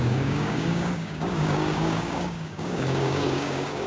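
Racing semi tractor's diesel engine at full throttle, accelerating hard down a drag strip; the loud engine note dips briefly twice and picks up again.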